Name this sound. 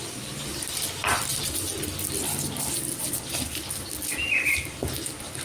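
mortar and pestle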